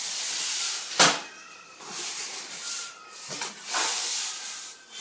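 Cardboard packaging of a boxed home-theatre set being handled: rustling and scraping, with one sharp knock about a second in and a softer bump near four seconds.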